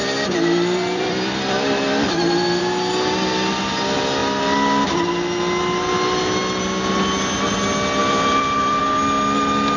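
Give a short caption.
Porsche 911 GT3 Cup race car's flat-six engine at full throttle, heard from inside the cockpit.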